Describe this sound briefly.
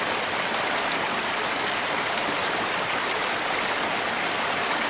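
Small forest stream spilling down a mossy rock cascade: a steady, unbroken rush and splash of running water.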